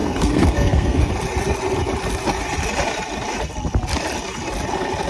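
A small dirt bike running as it is ridden along a dirt jump track, with wind rushing over the microphone. There are two sharp knocks from bumps or landings, about half a second in and about four seconds in.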